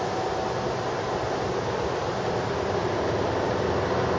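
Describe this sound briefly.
DB class 103 electric locomotive running with a steady mechanical hum carrying several held tones.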